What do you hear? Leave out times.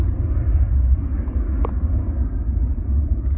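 Ryanair Boeing 737 jet engines at takeoff thrust as the airliner rolls and climbs away.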